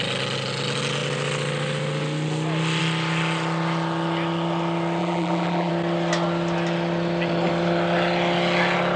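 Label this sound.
model aircraft engine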